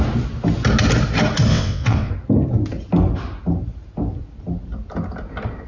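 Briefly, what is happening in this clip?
Irregular clicks, knocks and scrapes of metal parts being handled as a chrome handle is fitted onto the brass cartridge spindle of a concealed thermostatic shower valve. The sounds come in bursts.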